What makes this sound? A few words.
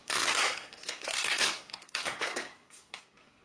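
plastic packaging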